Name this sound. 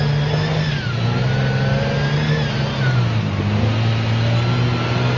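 vehicle engine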